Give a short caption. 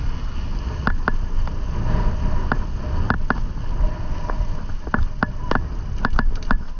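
Bicycle riding on a paved trail: a steady low rumble of tyres and wind.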